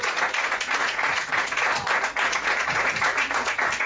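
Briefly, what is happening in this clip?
Audience clapping and applauding for a performer.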